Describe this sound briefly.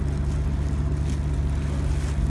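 Steady low hum under faint, soft handling sounds of gloved fingers laying banana slices onto chocolate-spread bread on a wooden board.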